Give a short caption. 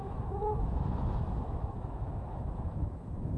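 Wind rushing over the microphone of a descending paraglider.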